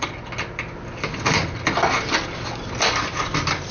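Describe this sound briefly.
Rustling and rasping handling noise from a nylon jacket and paper being handled at a fax machine. It comes in uneven bursts.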